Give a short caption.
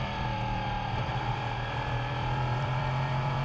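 Open Modified race cars' V8 engines at racing speed.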